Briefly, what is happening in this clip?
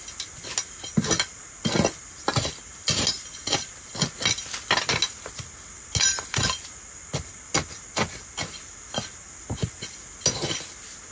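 A small hand tool scraping and digging into dry, stony ground, with irregular scrapes and clinks of loose stones and a few sharper knocks.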